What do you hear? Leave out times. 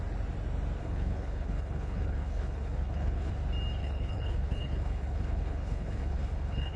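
Cabin noise of a 1995 New Flyer D40LF bus with a Detroit Diesel Series 50 engine: a steady rumble of engine and road.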